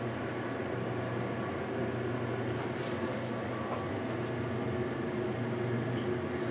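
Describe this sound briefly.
Original US Elevator hydraulic elevator running through a trip.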